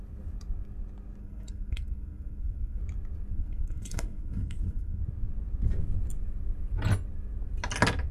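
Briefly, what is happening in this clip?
Clicks and crinkles of a roll of double-sided adhesive tape being handled in its plastic bag and pressed onto a plastic e-reader bezel.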